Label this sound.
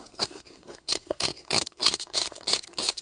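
fish scaler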